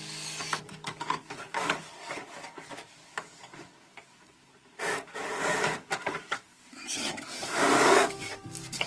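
Wooden Warré hive box being handled: a hand rubbing and sliding over the wooden top bars, with scrapes and light knocks. The loudest scrapes come about four and a half, five and a half and seven and a half seconds in.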